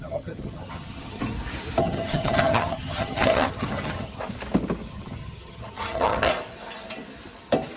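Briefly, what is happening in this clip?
Steam locomotive heard from its cab: a steady hiss of steam.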